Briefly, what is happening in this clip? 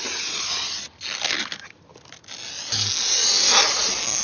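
Protective tape and plastic covers being peeled off a new car's interior trim.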